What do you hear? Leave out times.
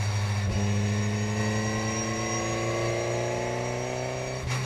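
Small-engined Morgan race car's engine heard from onboard, running under moderate throttle.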